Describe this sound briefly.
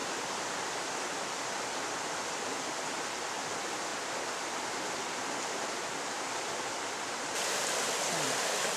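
Stream water rushing over rocks in a steady flow, its tone changing abruptly a few times.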